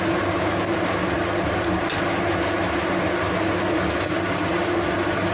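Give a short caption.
Soft khoya being grated on a handheld grater with a steel blade: faint scraping with a few light clicks, over a steady low hum.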